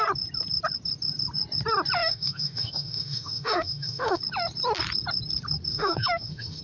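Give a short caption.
Grey francolins calling.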